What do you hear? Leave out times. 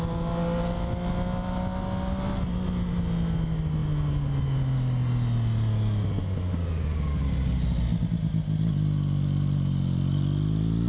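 Yamaha MT-09's three-cylinder engine through an Akrapovic exhaust, heard on board while riding, with wind rush.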